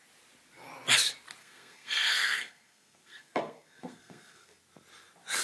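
Small short-muzzled dog snorting and sneezing in a few short bursts, the longest about one and a half seconds in.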